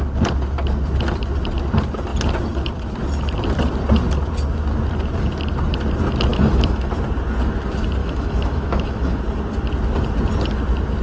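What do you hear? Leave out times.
A vehicle driving, heard from inside.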